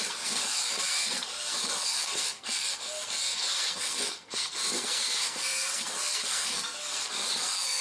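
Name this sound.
servo motor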